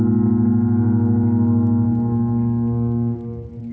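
Foghorn sounding a loud, deep, steady blast that fades out about three seconds in, then a new blast at a slightly higher pitch starts abruptly just before the end.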